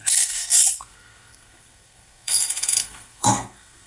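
Small steel parts of a cut-open Fleetguard LF3615 oil filter clattering on a wooden table. Two short scraping clinks come about half a second in. Around two and a half seconds in, a little metal plate (the spring's reinforcement plate) drops out and rattles and rings like a dropped coin. One sharp clink follows a moment later.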